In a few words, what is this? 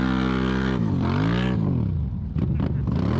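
ATV engine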